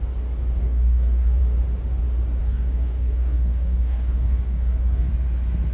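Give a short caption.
Steady low rumble inside a bilevel commuter coach coupled right behind an F59PH diesel locomotive: the locomotive's diesel engine working and the wheels running on the rails.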